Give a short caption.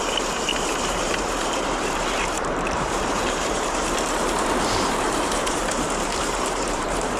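Steady rushing of flowing river water.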